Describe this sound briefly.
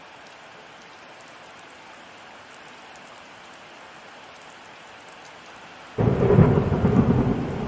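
Steady heavy rain falling.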